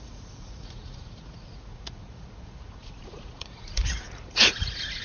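Low rumbling noise on the microphone, then two loud, brief rustling bursts about four seconds in as the fishing rod and the camera are moved.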